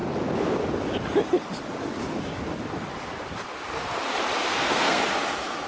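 Lake Michigan waves washing onto the shore, with wind buffeting the microphone. Two short sharp sounds come about a second in, and a wave surges louder around four and a half seconds in.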